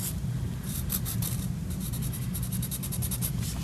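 Pencil scratching on sketchbook paper in a quick series of short, soft strokes, drawing in a lock of hair.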